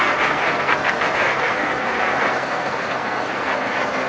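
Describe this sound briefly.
Wind rushing past a helmet-mounted camera at road speed, over the Honda CB600F Hornet's inline-four engine running underneath.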